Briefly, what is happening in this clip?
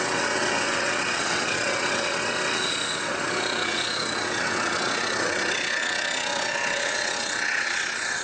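Scroll saw running, its fine reciprocating blade cutting steadily through a thick wooden block with a continuous rasping cut over the machine's hum.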